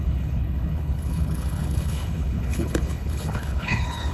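Black-and-white kitten meowing once near the end, a short high call that falls slightly in pitch, over a steady low rumble.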